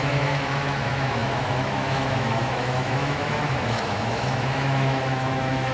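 A motor running with a steady low hum over a light hiss.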